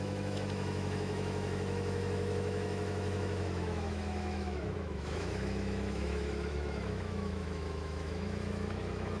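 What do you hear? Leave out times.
Propane-fuelled Caterpillar forklift engine running steadily, its speed rising and falling a few times as the hydraulic mast lifts the bin of grape must.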